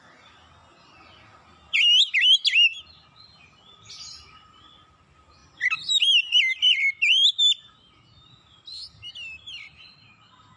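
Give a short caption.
Oriental magpie-robin singing.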